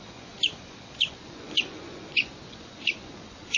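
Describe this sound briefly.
A bird chick peeping from inside its cracked, hatching egg.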